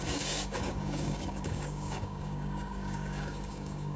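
Hands handling a VHS cassette and packing paper: a short rustle about half a second in, then a few faint handling ticks, over a steady low hum.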